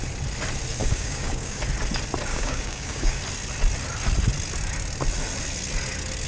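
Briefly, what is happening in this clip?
Rocky Mountain Slayer full-suspension mountain bike rolling fast down rocky dirt singletrack, with tyres crunching over dirt and stones and irregular sharp knocks and rattles as it hits rocks. A steady low rumble runs underneath.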